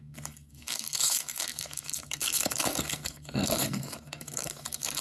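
Plastic wrapper of a Topps baseball card pack crinkling and tearing open by hand, a dense run of crackles that starts about half a second in.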